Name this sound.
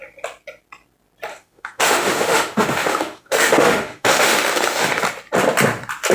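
plastic packaging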